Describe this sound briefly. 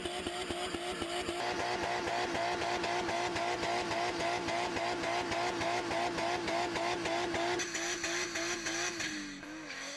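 A car engine pulling hard at high speed, heard from inside the cabin.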